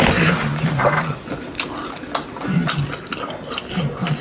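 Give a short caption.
A person chewing and biting mouthfuls of kimchi fried rice wrapped in roasted seaweed, with wet mouth sounds and crunches.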